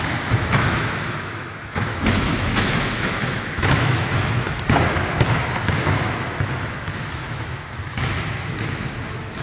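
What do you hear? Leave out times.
Volleyballs being served and bouncing on a wooden gym floor: about a dozen irregular thuds of hand on ball and ball on floor, echoing in the hall.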